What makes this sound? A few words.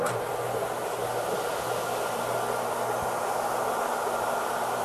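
carpet cleaning machine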